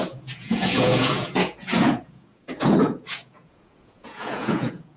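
Someone rummaging through small boxes of belongings: a sharp knock at the start, then irregular bumps, scrapes and rustles with short pauses.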